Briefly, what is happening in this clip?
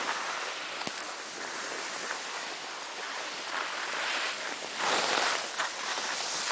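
Skis hissing and scraping over packed snow on a downhill run, with wind rushing over the microphone.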